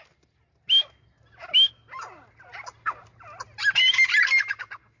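Grey francolins calling: two short, high rising notes about a second apart, then a run of rapid, harsh notes that builds into a loud burst of calls near the end.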